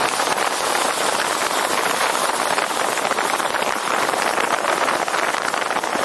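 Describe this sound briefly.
Steady rush of airflow and road noise from a moving car, heard through the microphone of a camera mounted on the car's roof.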